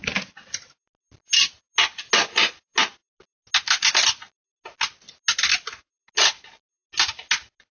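Irregular light metallic clicks and short scrapes, about a dozen, from hands working the gear cable into a bicycle rear derailleur.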